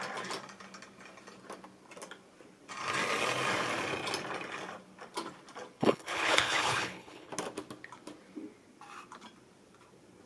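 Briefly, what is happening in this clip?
Model railway diesel locomotive running on the track.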